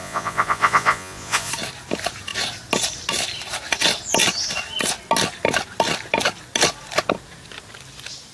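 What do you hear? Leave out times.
Wooden pestle and spoon knocking in a clay mortar while a seasoning mix is pounded and stirred.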